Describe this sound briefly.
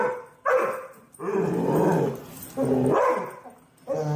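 A dog barking and growling at a robot vacuum cleaner.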